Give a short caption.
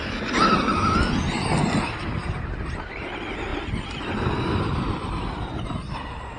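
Electric RC monster trucks driving on dirt: the motor whine rises and falls with the throttle over tyre noise.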